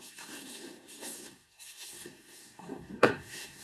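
Copper pipe rubbing and scraping in faint, uneven strokes as a lubricated inner tube with rubber O-rings is twisted into a snug outer copper tube. One sharp knock a little over three seconds in.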